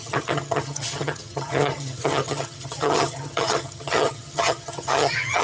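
Washing machine basket nut being spun down by hand on the threaded transmission post: irregular metal scraping and clicking, about two strokes a second, with a short squeak near the end.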